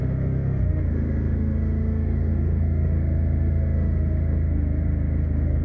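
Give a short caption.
Ducati Scrambler 1100 Tribute Pro's L-twin engine on the move, pulling up through the gears: the pitch climbs and drops at each of about three shifts.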